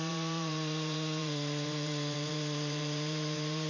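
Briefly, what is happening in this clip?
Two-stroke Echo chainsaw cutting through a large log with an evenly sharpened chain.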